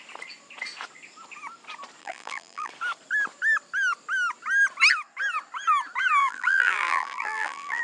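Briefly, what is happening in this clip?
Puppies whimpering: a rapid string of short, high whines that rise and fall in pitch.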